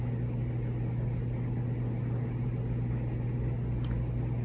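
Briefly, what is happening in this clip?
Steady low background hum of the room.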